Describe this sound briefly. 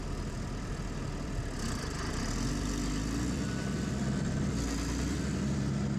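TerraGator floater applicator's diesel engine idling.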